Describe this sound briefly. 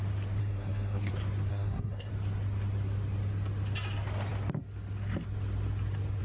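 A loud steady low hum runs throughout, with a steady high-pitched whine above it. Scattered small clicks and smacks of eating by hand come through on top.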